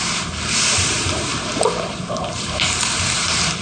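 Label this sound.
massage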